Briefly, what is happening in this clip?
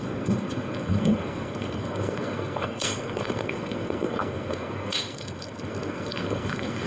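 A person eating a rice meal close to the microphone: wet chewing and mouth sounds broken by scattered sharp clicks and crunches.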